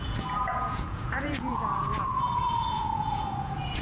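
A long, siren-like tone sets in about one and a half seconds in and slowly falls in pitch, over busy street noise and voices.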